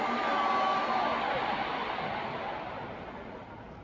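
A large concert crowd cheering and screaming, with a few high shrieks standing out, dying down steadily over a few seconds.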